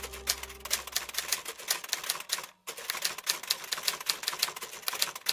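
Typewriter keys clacking in a rapid, uneven run as a caption is typed out, with a short pause about two and a half seconds in.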